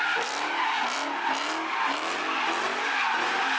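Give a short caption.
Car tires squealing in long, continuous skids, wavering in pitch, over engines revved hard again and again.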